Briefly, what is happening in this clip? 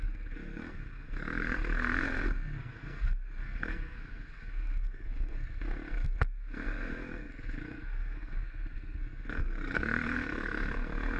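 A 2020 KTM 350XC-F's single-cylinder four-stroke engine, heard from on the bike while it is ridden hard.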